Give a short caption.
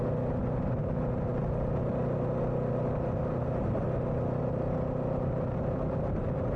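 Motorcycle engine pulling away.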